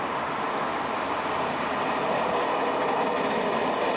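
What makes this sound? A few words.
train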